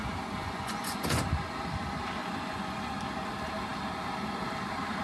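Steady mechanical hum, like an idling engine, with a short knock and a click about a second in.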